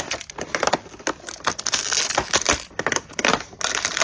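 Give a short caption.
Toy packaging being unwrapped by hand.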